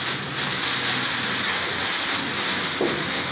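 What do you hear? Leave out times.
Thin plastic cape rustling and crinkling as it is unfolded and draped over a seated person, with a few louder swishes.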